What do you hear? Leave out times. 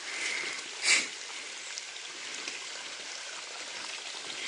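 Steady hiss of rain and running water on a muddy dirt road.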